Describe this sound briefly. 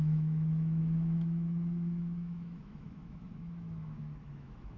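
Lexus IS200's 1G-FE straight-six pulling the car on the road, heard from inside the cabin, running on a freshly fitted Speeduino standalone ECU during initial street tuning.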